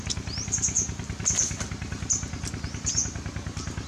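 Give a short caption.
A small engine running steadily with an even, rapid beat.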